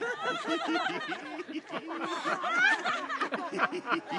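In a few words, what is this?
laughter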